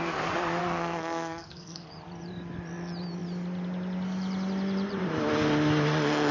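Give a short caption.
Peugeot 106 XSi four-cylinder petrol engine revved hard as the car is driven through a cone course. The engine note climbs and drops repeatedly as the driver accelerates, shifts and lifts.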